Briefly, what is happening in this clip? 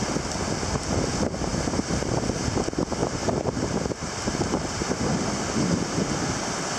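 Strong wind buffeting the microphone.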